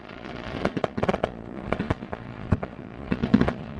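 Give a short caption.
Aerial fireworks display.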